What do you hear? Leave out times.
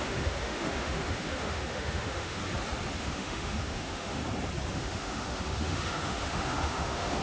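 Ocean surf breaking and washing up over the sand, swelling louder and fading again as each wave comes in, with wind rumbling on the microphone.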